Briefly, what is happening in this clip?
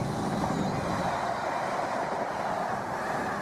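Container wagons of an intermodal freight train rolling past close by: a steady noise of steel wheels running on the rails.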